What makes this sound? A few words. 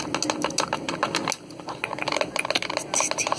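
fingernail tapping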